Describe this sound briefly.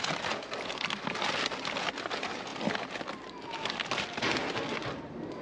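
Plastic food packaging crinkling, crackling and knocking together as a gloved hand rummages through it in a plastic wheelie bin.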